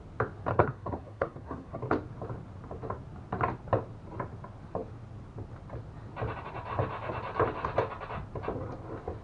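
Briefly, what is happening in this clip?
Hand tools and parts being handled while fitting a bolt on the scooter's front bumper: a run of irregular knocks and clicks.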